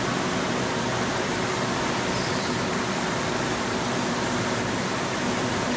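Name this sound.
ambient noise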